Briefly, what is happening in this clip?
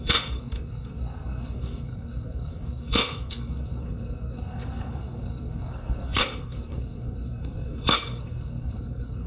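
Flakes snapping off the edge of a jasper slab under a copper-tipped flaking tool.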